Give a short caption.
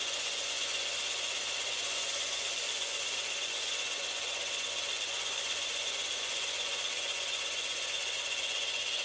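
Rottler F90Y CNC machine milling the firedeck of a Caterpillar 3500 engine block with an end mill, a steady cutting noise with a high-pitched whine, as it machines around the water holes for repair.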